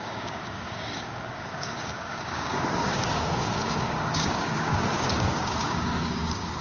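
Diesel locomotives of a stopped freight train idling with a steady low rumble, with wind on the microphone. A louder engine sound with a shifting pitch swells up about two and a half seconds in and fades near the end.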